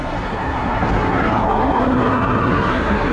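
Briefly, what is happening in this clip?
Wind rumbling on the microphone of a moving bicycle, with traffic on the road.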